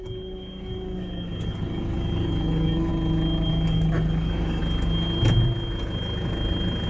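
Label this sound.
tractor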